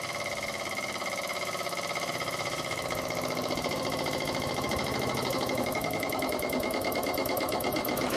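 Jensen model 85 toy steam engine's single oscillating cylinder running fast, an even rapid chatter that grows gradually louder. It is running on the boiler's remaining steam with the burner taken out, and the light engine vibrates on the tabletop.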